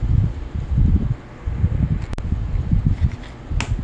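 Hands handling small plastic toy make-up pieces close to the microphone, giving a low, uneven rumbling handling noise. The sound drops out briefly in the middle, and a few sharp plastic clicks come near the end.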